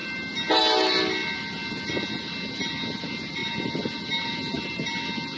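Amtrak GE P42DC diesel locomotive sounding its multi-chime air horn: a short blast about half a second in, then a long blast starting near the end, over the rumble of the approaching train. It is the short-then-long end of the warning sequence blown for a road grade crossing.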